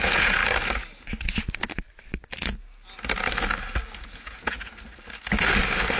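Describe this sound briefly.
Bursts of rustling and scraping right at a sled-mounted action camera, from gloved hands and snowy clothing rubbing against the camera and sled. There are two long stretches of this.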